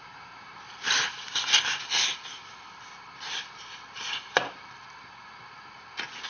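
Metal ladle scraping and pushing through noodles and mushroom pieces in a stainless steel saucepan, in a run of short scrapes, with one sharp clink of metal on the pan about two thirds of the way through.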